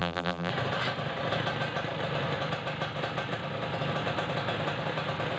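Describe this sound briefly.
Two-stroke motorcycle engines idling steadily, with no revving: a Yamaha RX-King and a Kawasaki Ninja 150 left running side by side.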